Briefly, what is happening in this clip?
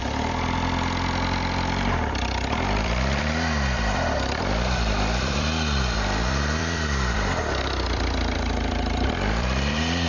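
Ford Focus 1.6 TDCi four-cylinder turbo-diesel engine (T1DB, 79,000 miles) running.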